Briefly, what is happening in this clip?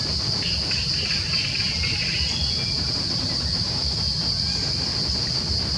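Steady, high-pitched drone of insects in the forest, with scattered short chirping calls throughout over a low background rumble.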